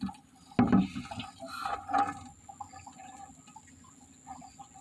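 Water sloshing and splashing in a bucket, with a sudden bump about half a second in, then fading to small scattered drips and rustles.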